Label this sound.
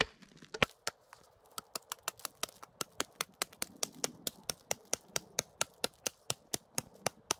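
hatchet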